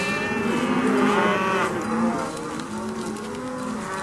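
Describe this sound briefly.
A herd of cattle mooing, many calls overlapping one another throughout.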